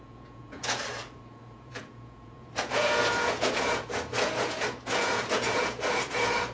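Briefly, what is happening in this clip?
Epson B500DN inkjet printer feeding and printing a plain office sheet.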